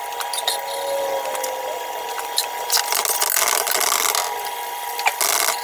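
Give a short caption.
Chopped onions being stirred in a nonstick sauté pan with a wooden spatula.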